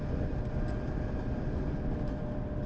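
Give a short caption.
Scania DC9 five-cylinder diesel of a Scania K280UD double-decker bus pulling hard under full throttle up a slope, heard from inside the passenger deck. The engine note sinks slowly as it works.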